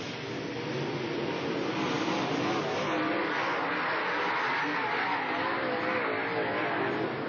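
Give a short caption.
A pack of dirt late model race cars running at racing speed, their V8 engines making a steady, dense din.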